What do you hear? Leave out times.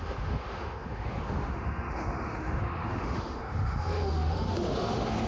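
An LMTV military truck's diesel engine pulling the truck through deep snow, over a steady rushing hiss.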